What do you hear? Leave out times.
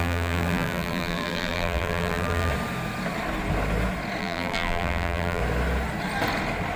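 Heavy diesel engine of a Caterpillar wheel loader working as it lifts a load of logs off a logging truck, its low running note rising and falling with the load.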